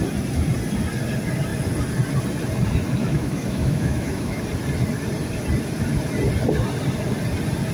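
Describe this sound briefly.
Steady in-cab road noise of a vehicle driving on a wet highway: engine and tyre hum.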